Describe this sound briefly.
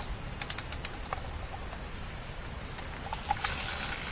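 Steady high-pitched drone of insects.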